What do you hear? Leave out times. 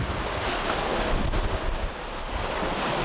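Wind noise buffeting the microphone over the rush of sea water along a sailing catamaran's hull as it runs through swell.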